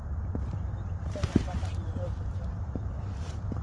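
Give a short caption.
A steady low rumble with a handful of sharp clicks and knocks.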